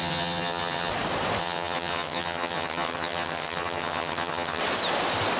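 Steady outdoor hiss with short, high, falling chirps repeating about once a second from about two seconds in.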